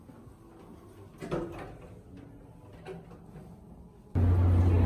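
A restroom door is pushed open, with a soft knock about one and a half seconds in and handling rustle around it. Near the end a loud, steady low hum with rumbling noise cuts in abruptly.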